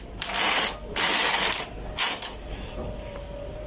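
Carriage of a Brother knitting machine pushed along the needle bed, knitting one row: the needles being worked by the carriage give a mechanical rattle in about four quick surges over the first two and a half seconds.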